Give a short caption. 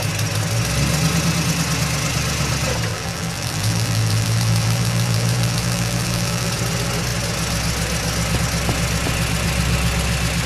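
Axial SCX10 radio-controlled crawler's electric motor and gear train droning steadily as it drives over a dirt trail, heard through its onboard camera.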